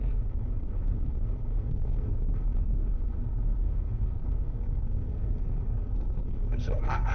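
Steady low rumble of road and engine noise inside a moving police car's cabin.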